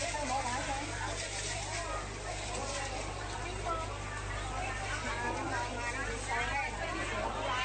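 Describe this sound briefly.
Busy wet-market stall: people talking in the background over a steady low hum and the bubbling of aerated live-seafood tanks.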